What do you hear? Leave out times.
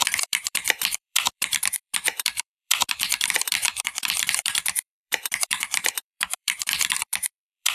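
Typing on a computer keyboard: quick runs of keystroke clicks broken by short pauses.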